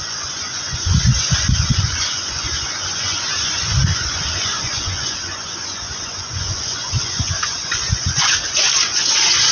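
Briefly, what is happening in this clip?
Dry sticks and leaf litter rustling and cracking as a stick shelter's poles are handled and stepped around, with scattered sharp snaps and low thumps, over a steady high-pitched background drone.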